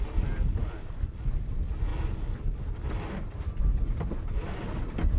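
Strong wind buffeting the microphone on a sailboat under sail in about 23 knots of wind: a loud, steady low rumble with rushing air and a few sharper surges. It cuts off suddenly just before the end.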